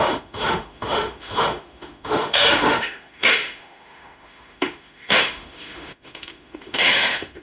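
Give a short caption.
Kitchen prep sounds: a knife chopping vegetables on a wooden cutting board in quick, even strokes, with bowls and dishes clinking and a few sharp knocks.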